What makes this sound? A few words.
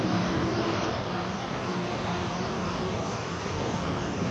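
metro train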